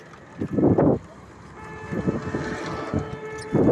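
Street traffic noise heard from a moving vehicle, with two louder rushes, about a second in and near the end, and a steady pitched hum in between.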